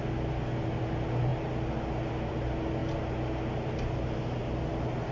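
Steady, unchanging machine hum with a low drone.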